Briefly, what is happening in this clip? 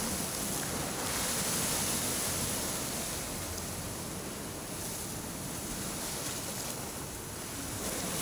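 Heavy sea waves surging and breaking into foam against the rocks and concrete at the foot of a seawall: a continuous rush of surf that swells and eases.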